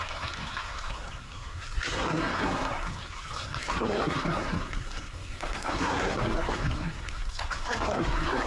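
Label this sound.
canoe paddle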